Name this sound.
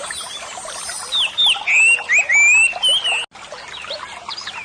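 water and birds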